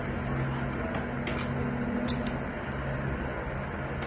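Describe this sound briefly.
Fingers tearing at crispy pata (deep-fried pork leg), with a few soft crackles and clicks, over a steady low hum.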